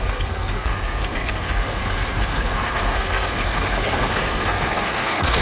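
Steady rain falling, an even hiss with a low rumble beneath. A sudden, much louder sound cuts in just before the end.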